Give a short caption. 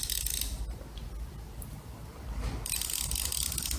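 Refrigerator defrost timer's gear train ratcheting as its shaft is turned by hand, a rapid run of tiny clicks in two stretches with a pause between. The timer is being advanced by hand toward the click where it switches from compressor to the defrost heater.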